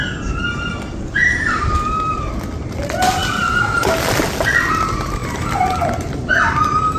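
A dog whining and yelping in a run of short, high-pitched cries that slide down in pitch, with one sharp crack about four seconds in.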